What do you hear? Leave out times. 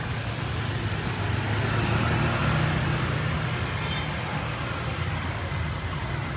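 Street traffic rumbling steadily.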